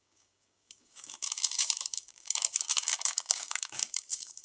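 Crinkling, crackling rustle of hands working a piece of modelling clay, starting about a second in and going on in quick irregular crackles.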